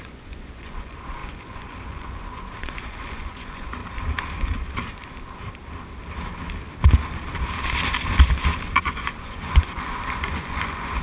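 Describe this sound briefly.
Snowboard sliding over snow.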